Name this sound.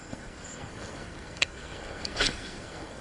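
bird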